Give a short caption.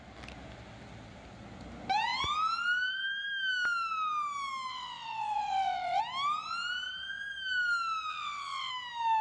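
Fire engine sirens with truck engines rumbling beneath.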